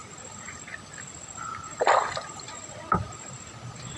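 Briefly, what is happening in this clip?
Scattered knocks and thumps on a wooden boat hull with light water sloshing.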